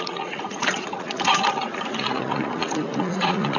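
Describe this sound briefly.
Riding noise picked up by a phone mounted on an electric bike's handlebars: irregular clicks and rattles over a steady hiss of tyre and wind noise.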